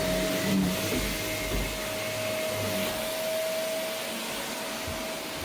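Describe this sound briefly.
Upright vacuum cleaner running on carpet, a steady motor whine over its airflow hiss, with a few short knocks.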